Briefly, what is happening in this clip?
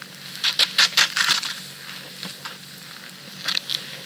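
Snowboard riding through powder snow: a steady hiss of the board sliding, broken by repeated crunching, scraping bursts as it turns and its edges bite.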